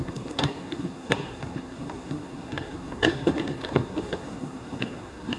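Irregular light plastic clicks and taps from a Play-Doh Diggin' Rigs toy truck being handled: its hinged plastic lid mould is opened, loaded with modelling clay, shut and pressed down.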